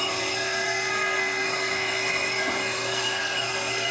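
Fatigue Dynamics RBF-200 rotating beam fatigue testing machine running at speed, giving a loud, steady whine with several tones as it spins a test specimen under its bending load.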